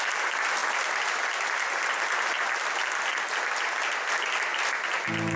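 Audience applauding, a dense steady patter of many hands clapping. Near the end a brief low held tone joins in, and everything cuts off abruptly.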